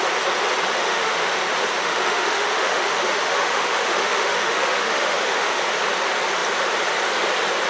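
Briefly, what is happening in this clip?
Partly frozen mountain brook rushing steadily over boulders and between shelves of ice.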